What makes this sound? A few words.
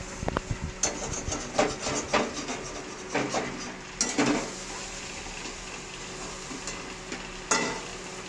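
spatula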